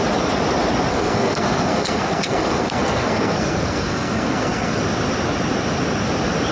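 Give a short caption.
Steady rush of a flowing river.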